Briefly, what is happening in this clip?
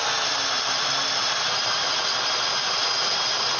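DeWalt 12V Xtreme cordless hammer drill in drill mode and low gear, running steadily under load as a spade bit bores through a wooden board. It has a constant high-pitched motor whine over the rasp of the bit cutting wood.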